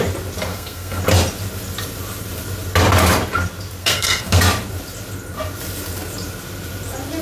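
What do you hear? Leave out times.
Irregular clatter of cookware: a wooden spatula knocking and scraping in frying pans.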